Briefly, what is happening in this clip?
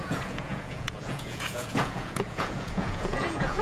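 Railway carriage running along the line, a steady low rumble with irregular clicks and knocks from the running gear, under people's voices chattering in the carriage.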